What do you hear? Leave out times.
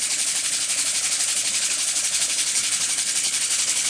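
Shop press pump running with a steady, fast mechanical chatter as the ram forces a new wheel bearing onto a 1964 Lincoln Continental rear axle shaft.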